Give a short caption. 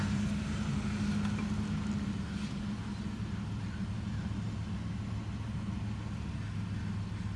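Steady low drone of a running motor.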